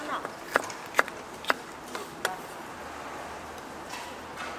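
Knife chopping on a wooden cutting board: five sharp strikes in the first two and a half seconds, irregularly spaced, then none.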